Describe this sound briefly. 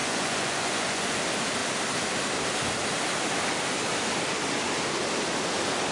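Waterfall pouring into a rock plunge pool, a steady, unbroken rush of falling and churning water.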